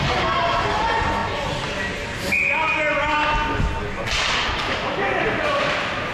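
Voices of spectators calling out in an ice hockey rink, echoing in the hall, with a couple of sharp knocks from the play on the ice in the second half.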